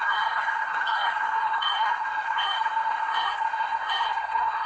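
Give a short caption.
Model locomotive sound.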